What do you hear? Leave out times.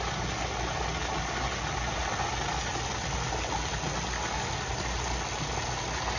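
Steady churning of water with a low, even hum underneath, typical of a koi pond's pump and water return running.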